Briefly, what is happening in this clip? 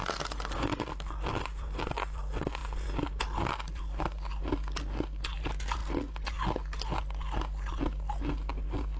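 Frozen crushed ice being bitten and chewed, a quick run of crisp crunches.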